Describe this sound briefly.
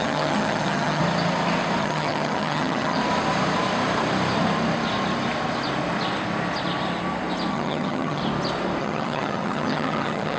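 Yellow-and-green electric rack-railway train of the Wengernalpbahn accelerating, its motor whine rising slowly and steadily in pitch over a low rumble.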